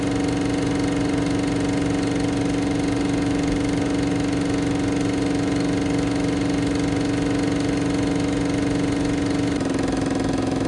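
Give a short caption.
Film projector running: a steady mechanical whir and hum with a fast flutter.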